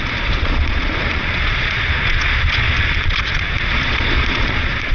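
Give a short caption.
Wind rushing and buffeting over a helmet-mounted action camera's microphone while skiing fast through deep powder, with the hiss of skis through the snow and scattered knocks.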